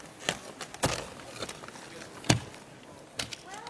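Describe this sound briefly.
Ice climbing tools and crampons striking into a frozen ice wall: several sharp, irregular chops.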